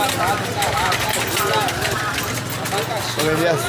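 People talking at an open-air street market, with the steady low hum of an idling vehicle engine underneath.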